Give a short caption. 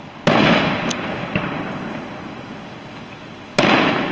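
Aerial firework shells bursting.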